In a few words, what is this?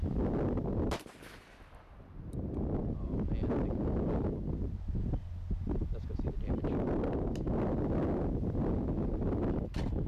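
rifle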